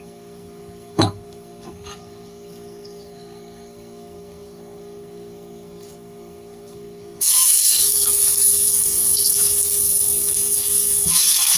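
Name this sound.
frying food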